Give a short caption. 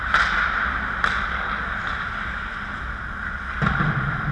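Ice hockey play in an indoor rink.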